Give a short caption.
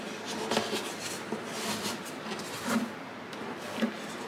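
Handling noise from an unfinished wooden acoustic guitar body: rubbing and a few light knocks as foam is wedged into the sound hole and the body is lifted and turned over.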